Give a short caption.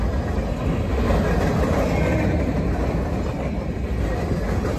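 Freight cars of a passing freight train rolling by at close range: a steady, loud noise of steel wheels running on the rails.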